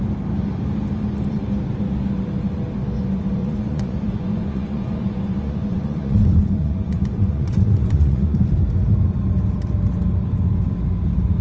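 Airliner cabin noise: the jet engines droning steadily. About six and a half seconds in, a sudden louder low rumble sets in with rattling clicks, the sound of the plane touching down and rolling on the runway.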